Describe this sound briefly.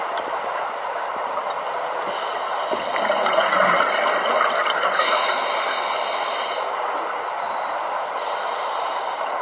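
Scuba regulator breathing heard underwater.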